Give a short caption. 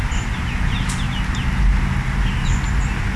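Mallard ducklings peeping: many short, high, falling peeps scattered throughout, over a low steady rumble.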